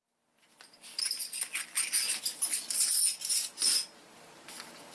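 Metal washers used as pattern weights clinking and ringing against each other as they are gathered up and dropped into a small box: a quick run of sharp metallic clinks that stops about four seconds in, followed by faint rustling.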